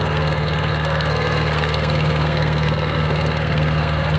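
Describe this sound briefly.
Powertrac Euro 60 tractor's three-cylinder diesel engine running steadily under load while it pulls a disc harrow through tilled soil.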